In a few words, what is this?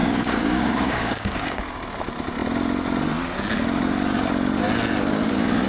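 motorcycle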